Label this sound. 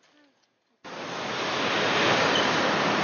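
rushing noise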